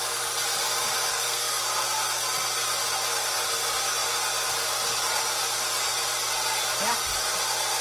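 KitchenAid stand mixer running steadily on a low speed setting, its motor giving an even hum. A few light clicks come near the end.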